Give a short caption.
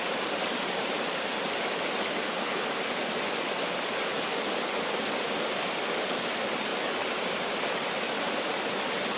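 A small woodland waterfall and the shallow stream below it running over rocks: a steady, even rush of water that neither rises nor falls.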